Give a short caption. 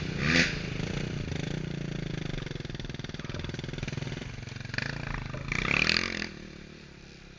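Dirt bike engine being ridden, revving up and easing off with the throttle over rough ground.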